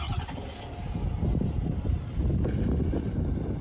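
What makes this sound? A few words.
pickup truck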